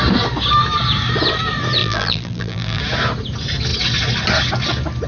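Backyard chickens clucking, with short high chirps repeating, and a couple of sharp clicks, one right at the start and one about four seconds in.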